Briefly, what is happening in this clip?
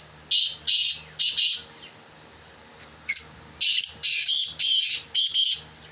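Caged black francolins calling.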